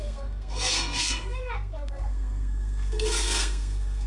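Metal slotted spoon scraping and rubbing against the inside of a steel cooking pot in short rasping strokes, over a steady low hum.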